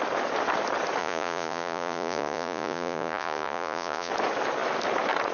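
Street noise heard from a moving bicycle: a steady rush of wind and traffic, with many small clicks and knocks throughout, swelling louder about three seconds in.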